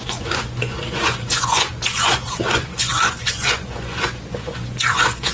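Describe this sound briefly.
Freezer frost being bitten and chewed: a steady run of irregular crunches and crackles, one after another.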